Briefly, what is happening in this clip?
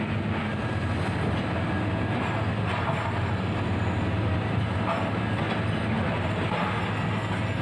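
Hydraulic excavator's diesel engine running steadily under load while it moves large breakwater rocks, with occasional knocks of rock on rock.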